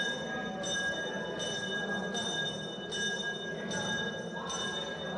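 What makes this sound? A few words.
bell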